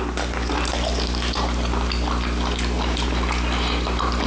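Close-miked chewing of a mouthful of food, with many small wet clicks and smacks, over a steady low electrical hum.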